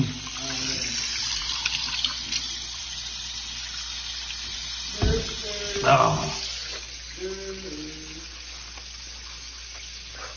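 Bathroom faucet running steadily into a plastic jug, a continuous hiss of water, with a single thump about four and a half seconds in.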